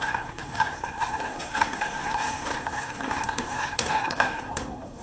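Wooden spatula stirring raw peanuts as they dry-roast in a hot, oil-free non-stick kadhai: the peanuts rattle and click against the pan and the spatula scrapes the bottom. The stirring eases off and gets quieter near the end.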